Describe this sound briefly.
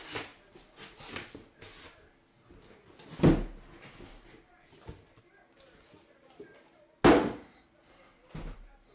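Cardboard shipping case being opened and unpacked: scraping and rustling of the cardboard flaps and boxes.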